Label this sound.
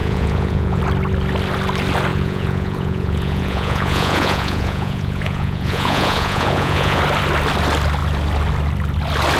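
water lapping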